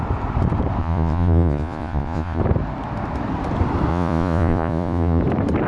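Wind rushing over the microphone with knocking and rattling from an electric scooter riding over a paved path; the rush grows louder near the end.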